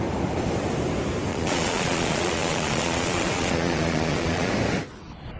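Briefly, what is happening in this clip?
River rapids rushing: a steady, even noise of whitewater pouring over rock ledges.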